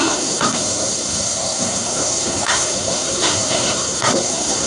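Three sharp plastic clicks as a hand presses the power buttons on small toy folding quadcopter drones.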